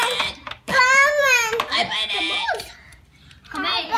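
A toddler vocalizing in a high-pitched silly voice: one drawn-out call that rises and falls about a second in, then a few shorter sounds, with a brief lull shortly before the end.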